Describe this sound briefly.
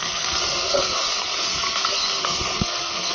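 Water pouring down in a steady, unbroken rush.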